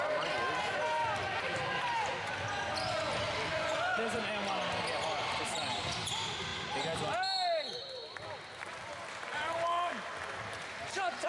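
Basketball game on a gym's hardwood court: sneakers squeaking on the floor, the ball bouncing and voices echoing in the hall, louder in the first half. A short high referee's whistle sounds near the end.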